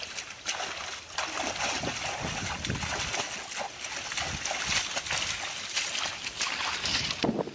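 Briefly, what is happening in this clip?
Hands splashing and sloshing in shallow muddy water, groping for fish by hand.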